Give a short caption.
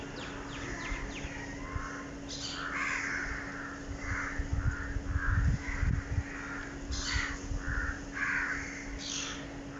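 Crows cawing over and over, with other birds calling in between. A steady low hum runs underneath.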